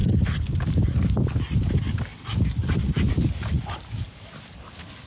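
French bulldog breathing noisily and sniffing in quick, irregular bursts, which fade out about three and a half seconds in.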